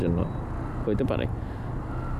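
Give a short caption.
Motorcycle riding along: a steady low noise of engine and wind on the microphone.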